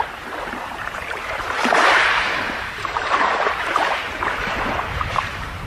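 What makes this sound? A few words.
waves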